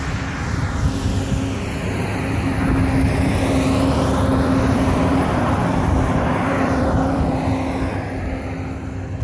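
Highway traffic passing, with a heavy truck going by: a steady engine hum over tyre and road noise that swells and dies away near the end.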